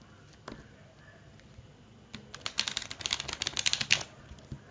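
A deck of playing cards being riffle-shuffled: a single light tap about a second in, then a rapid run of flicking clicks lasting under two seconds as the two halves of the deck riffle together.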